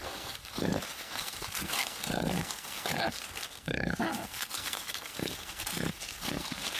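Pigs grunting close up, a run of short grunts about every second, with rustling in the grass and dry leaves as they root about.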